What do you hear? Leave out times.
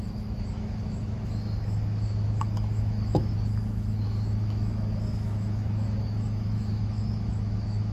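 Crickets chirping in a steady high trill over a constant low hum, with a few light clicks.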